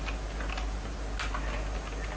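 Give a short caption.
Computer keyboard keystrokes: a few scattered key taps.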